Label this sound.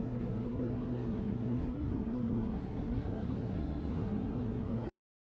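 outboard motor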